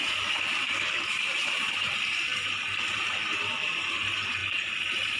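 Water pouring steadily from an open wall tap, with a brief splash as wet clothes and a mug of water are handled near the start.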